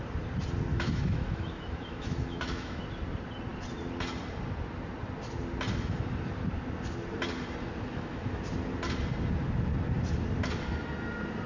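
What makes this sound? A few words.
train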